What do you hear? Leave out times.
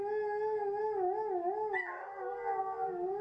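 Malamute howling.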